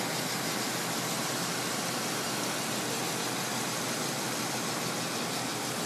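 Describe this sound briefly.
Palmary PC-18S centerless grinder running, its abrasive wheel grinding a metal bar: a steady hissing grind over the machine's hum.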